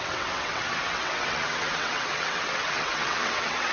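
Steady hiss of steam jetting from the square steam head of a Steamist EliteSteam 15 kW steam generator.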